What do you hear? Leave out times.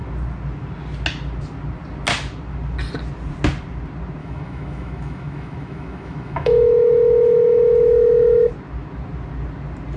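Four sharp clicks.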